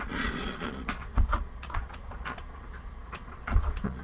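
Computer keyboard being typed on, a run of irregular key clicks, with two low thumps, one about one and a half seconds in and one near the end.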